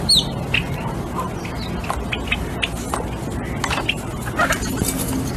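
Mixed feeder birds calling, yellow-headed blackbirds among them with small sparrows or finches: scattered short chips and chirps. The loudest is a quick falling whistled note just after the start.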